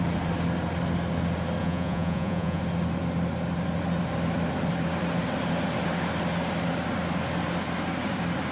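Kubota DC105X combine harvester running steadily while cutting and threshing rice: an even, loud engine hum with a constant low drone and a machinery rush above it.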